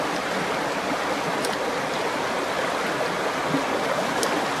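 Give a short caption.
A shallow river running over rocks, a steady rushing of water.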